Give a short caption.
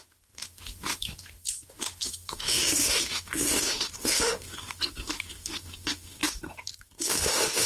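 Close-miked eating of spicy malatang hot pot: noodles and crisp vegetables such as bean sprouts slurped up and chewed with crunching. The sound comes in irregular bursts, with a dozen or so louder slurps spread through it.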